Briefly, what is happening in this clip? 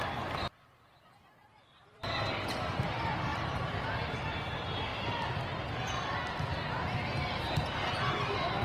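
Sneakers squeaking on an indoor sport court and a volleyball being struck during a rally, over a steady hum of many voices in a large hall.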